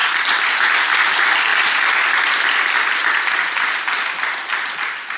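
Audience applauding, a dense patter of many hands clapping that begins at once and fades away over the last couple of seconds.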